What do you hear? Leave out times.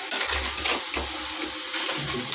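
Hand mixing fried soya chaap pieces into a thick masala marinade in a glass bowl, with irregular soft clicks and squelches. Underneath is a faint steady sizzle of onions frying in oil.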